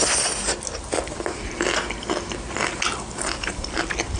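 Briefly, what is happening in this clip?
Close-miked biting and chewing of steamed broccoli, with many small crunches and wet mouth clicks spread through.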